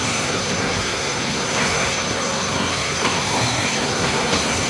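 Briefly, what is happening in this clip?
Metal-cutting work on a Yamaha Mio exhaust muffler, cutting the coiled pipe inside it.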